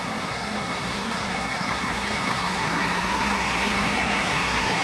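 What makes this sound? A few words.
truck engine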